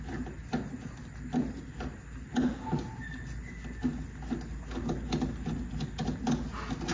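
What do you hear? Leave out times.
Irregular small clicks, taps and clinks of hands working loose fuel-line fittings and hardware under a vehicle.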